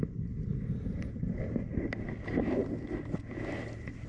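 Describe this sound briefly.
Wind rumbling on the microphone, with scattered knocks and scuffs from a person moving about on a sailboat's deck and bracing a hand on the cabin top.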